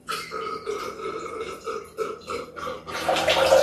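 Liquid free-poured from an upturned bottle through its pour spout into a stainless steel cocktail shaker tin, the stream gurgling in quick pulses and getting louder and rougher in the last second.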